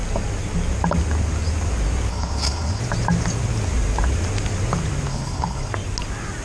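Scattered raindrops of monsoon rain plinking into a shallow puddle: irregular single drips, a few noticeably louder, over a faint low rumble.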